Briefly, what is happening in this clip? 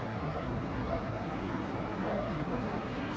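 Steady street ambience of heavy road traffic, buses and cars, mixed with indistinct voices of many people.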